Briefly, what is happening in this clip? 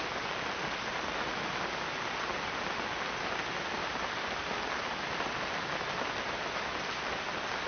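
Steady rain falling on a leafy broadleaf forest canopy, an even hiss with scattered sharp ticks of single drops close by.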